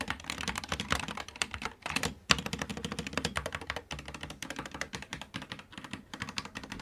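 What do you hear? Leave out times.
Typing on a SteelSeries Apex Pro TKL keyboard: a fast, continuous patter of keystrokes.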